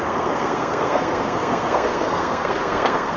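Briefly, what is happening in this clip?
Small sea waves breaking and washing over a sand beach: a steady rushing wash of surf.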